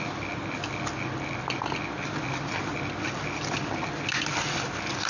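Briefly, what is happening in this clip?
Scattered light clicks and clinks of metal binder clips and a zipper pull being handled while fabric lining is smoothed and clipped in place.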